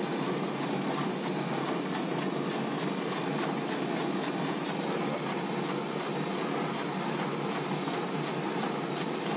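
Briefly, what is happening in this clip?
Gas torch flame hissing steadily as it heats steel tubing for bending.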